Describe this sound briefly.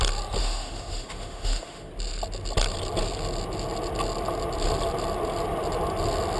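Bicycle rolling over stone paving and cobbles: steady tyre and rattle noise with scattered knocks, heard close up from a camera mounted low on the bike.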